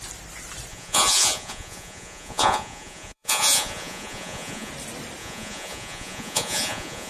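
Stir-frying in a metal pan: a cooking utensil knocks and scrapes against the pan about four times as the food is stirred, over a faint steady frying sizzle.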